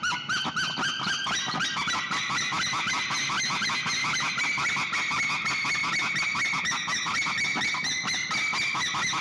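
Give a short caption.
White-tailed eagle calling.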